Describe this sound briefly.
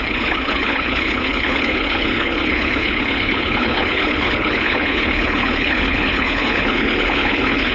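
Car engine running and tyres rolling on a dirt road, heard from inside the cabin as a steady rumble.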